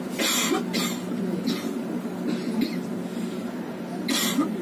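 A person coughing several times, with two louder coughs about half a second in and near the end, over the steady hum of a train carriage.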